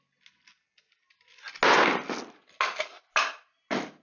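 Wooden jig blocks handled and set down on a wooden workbench. A loud clatter comes about two seconds in, followed by three sharp knocks of wood on wood.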